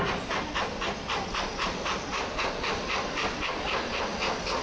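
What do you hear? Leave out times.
Steam locomotive puffing as it draws slowly towards the platform, its exhaust beats in a fast, even rhythm over a steady hiss of steam, growing a little louder as it comes closer.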